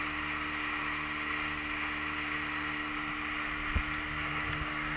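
Engine of a small motorboat running steadily at cruising speed, with water rushing past the hull. A single thump about four seconds in.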